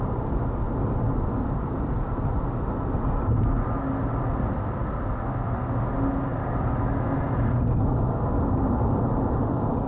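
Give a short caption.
Steady road and tyre noise of a car cruising at highway speed, heard from inside the cabin, with a few brief thumps.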